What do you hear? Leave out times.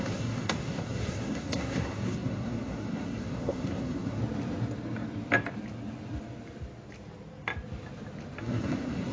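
Kitchen sounds of a bag of frozen vegetables being handled, with a few sharp knocks against the pot.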